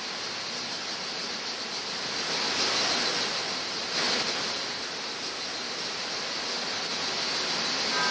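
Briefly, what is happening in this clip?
Steady rushing sound of flowing water.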